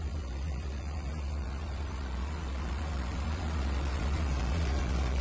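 Fire engine running steadily: a low engine drone under a broad rushing noise that grows a little louder over the last couple of seconds.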